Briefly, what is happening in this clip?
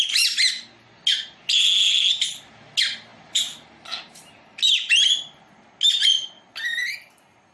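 Lovebird chirping: short, sharp, high calls in quick irregular runs with short pauses between them.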